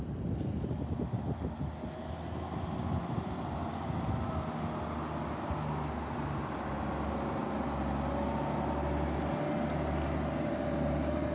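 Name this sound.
motor grader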